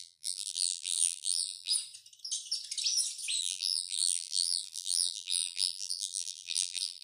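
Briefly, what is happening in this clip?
Rodents squealing: a dense, near-continuous stream of rapid high-pitched squeaks, with a few brief breaks.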